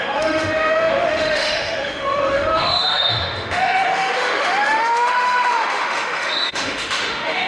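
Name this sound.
basketball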